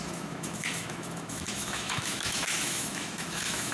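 Paper sheets rustling and being handled, with scattered short crinkles and taps.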